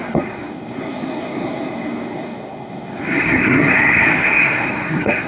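A person's slow, deep breathing, heard faintly as a soft hiss: one breath trails off just after the start and another runs from about three and a half to five seconds in. A small click follows each breath.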